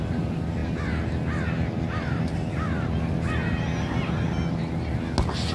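A bird calling about six times in quick succession, each call falling in pitch, over a steady low background rush. Near the end comes a single sharp slap of a hand striking a beach volleyball on the serve, the loudest sound here.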